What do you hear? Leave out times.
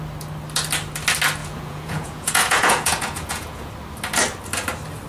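Plastic clicking and crackling in several short bursts as a pry tool is worked along the seam of a Ubiquiti AirFiber 24's plastic cover, which is glued on.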